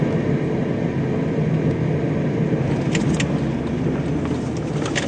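Car driving along a road, heard from inside the cabin: a steady low engine and road hum, with a few light ticks a little after two and a half seconds in.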